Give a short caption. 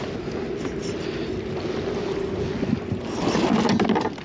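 Handling noise on a plastic kayak as a large fish is lowered into the hatch cooler.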